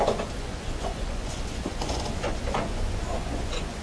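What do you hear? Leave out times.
Handling noise from fitting a plastic air filter holder onto a Tecumseh lawnmower engine: irregular small clicks and taps.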